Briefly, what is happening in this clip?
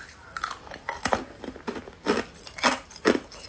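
Clear, hard ice cubes crunched and chewed between the teeth, close to a clip-on lapel microphone.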